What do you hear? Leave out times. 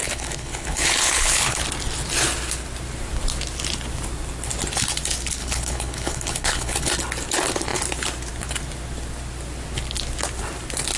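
Foil wrappers of 2021 Panini Contenders football card packs being torn open and crinkled by hand, in irregular bursts of crackling with no steady rhythm.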